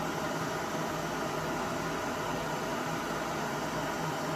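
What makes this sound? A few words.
blowtorch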